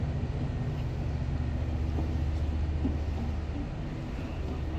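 Fireboat's marine diesel engines running alongside the pier: a deep, steady drone that eases slightly for a moment about four seconds in.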